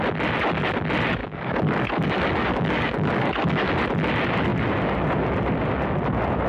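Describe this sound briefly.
A night battle barrage of explosions and artillery fire.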